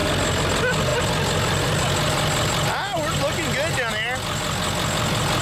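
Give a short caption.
Ford F-350's 7.3 Powerstroke turbo-diesel V8 idling steadily.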